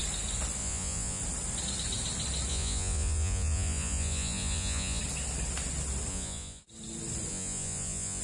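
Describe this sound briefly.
A steady high-pitched insect chorus.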